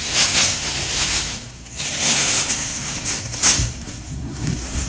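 Thin plastic shopping bag crinkling and rustling in irregular bursts as a Ragdoll cat wriggles around inside it, with one sharp crackle about three and a half seconds in.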